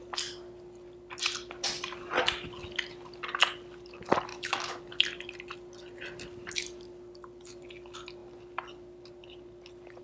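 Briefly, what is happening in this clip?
Close-up chewing and biting of butter masala dosa: wet mouth clicks and smacks.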